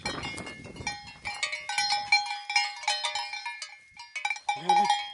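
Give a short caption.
A sheep's metal bell (cencerro) clanking in irregular bursts as the animal moves about.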